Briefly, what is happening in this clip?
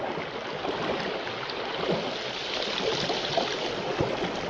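Swamp water gurgling and splashing as an anaconda swims through it, with many small bubbling crackles.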